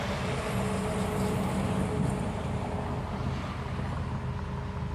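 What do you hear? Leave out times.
Canadian Pacific GE AC4400CW diesel locomotive approaching with its engine rumble growing louder. It sounds its multi-tone air horn in the grade-crossing pattern: long, long, short, long.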